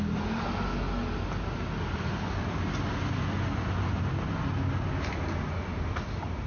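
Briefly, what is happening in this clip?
Steady low rumble of motor-vehicle engine noise, with a few faint clicks.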